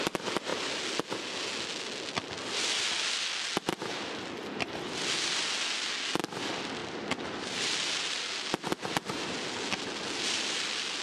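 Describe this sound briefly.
Fireworks display firing continuously.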